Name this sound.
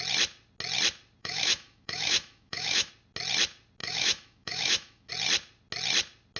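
knife blades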